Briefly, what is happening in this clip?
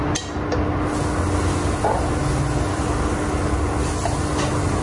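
Butter sizzling as it melts in a hot stone-coated frying pan, stirred around with chopsticks.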